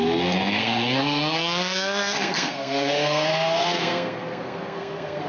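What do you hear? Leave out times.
Performance cars accelerating hard away one after another, their engines revving up with rising pitch and dropping at each gear change, several times over.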